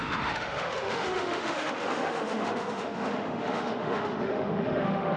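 Jet Waco biplane under full power, its Pratt & Whitney R-985 nine-cylinder radial engine and propeller mixed with a General Electric CJ610 turbojet. The engine note falls in pitch as it passes close over the first couple of seconds, then holds loud and steady as it climbs away.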